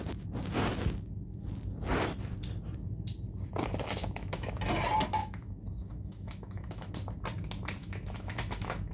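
Irregular light clicks and knocks of objects being handled, with one sharper knock a little over two seconds in and a cluster of clicks around the middle, over a faint steady hum.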